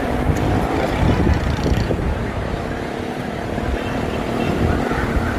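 Street traffic noise: vehicle engines running steadily, with no clear single event.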